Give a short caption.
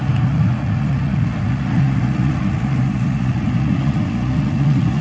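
Ford diesel tractor's engine running steadily under load, driving a pull-type Gehl forage chopper that cuts standing corn and blows the chopped silage into a wagon.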